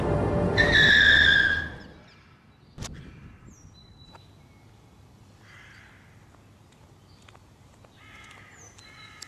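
Car braking hard to a stop: road and engine noise, then the tyres squeal loudly for about a second. A single sharp knock follows about two and a half seconds in, then quiet with a few faint chirps.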